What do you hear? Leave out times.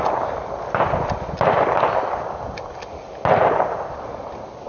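Gunfire.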